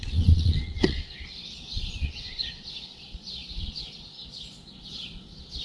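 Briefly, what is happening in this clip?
Steady high chirping from outdoor wildlife, repeated short calls going on throughout.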